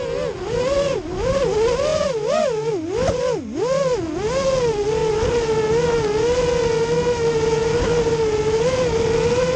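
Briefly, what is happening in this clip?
Mini FPV racing quadcopter's brushless motors (ZMX Fusion 2206-2300kv) whining with throttle.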